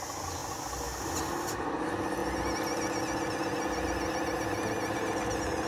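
Radio-controlled model CAT D11 bulldozer running on its tracks: a steady whine from its drive motors and gearing, joined from about two seconds in by a high, wavering squeal.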